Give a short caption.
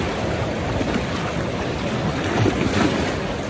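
River water splashing and sloshing steadily as an Asian elephant wades through it and rolls over on her side.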